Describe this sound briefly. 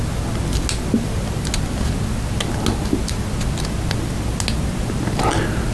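Light metallic clicks of a lock pick and tension wrench working the pin-tumbler cylinder of a Master Lock 318DLH padlock. There are a dozen or so faint clicks, irregularly spaced.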